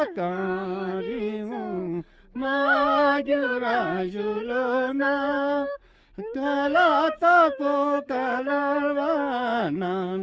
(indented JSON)
{
  "title": "5H7J+6C Leh - Leh - Ladak - Inde",
  "date": "2008-05-12 18:00:00",
  "description": "Leh - Ladak - Inde\ndans la cour d'une Guest House, un duo de musique folklorique.\nFostex FR2 + AudioTechnica AT825",
  "latitude": "34.16",
  "longitude": "77.58",
  "altitude": "3478",
  "timezone": "Asia/Kolkata"
}